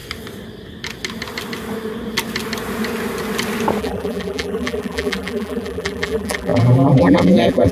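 Swarm of dwarf honeybees buzzing steadily around their freshly cut comb, the buzz growing louder over the first few seconds, with scattered sharp clicks and snaps of the bamboo twigs as the comb is handled.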